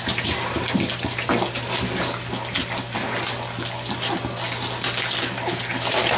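Five-week-old English bulldog puppies moving about on newspaper: irregular rustling and crackling of the paper, with a few small grunts from the puppies.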